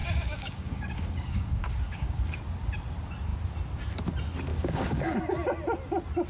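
Goats bleating, with poultry calling among them. A run of short calls starts about four and a half seconds in, over a steady low rumble.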